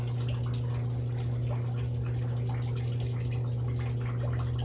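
A steady low hum, unchanging throughout, with faint scattered ticks and rustles over it.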